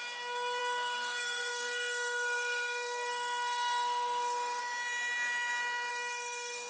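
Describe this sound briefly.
Router spinning at full speed with a steady high whine, its bit cutting the binding channel into the edge of a wooden guitar body as the body is guided around it. The pitch holds steady while the loudness swells and dips as the cut bites.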